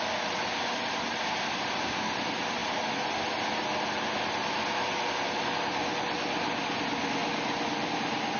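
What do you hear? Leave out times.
Passenger train running at speed, heard from on board.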